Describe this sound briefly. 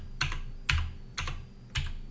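Typing on a computer keyboard: irregular runs of keystrokes.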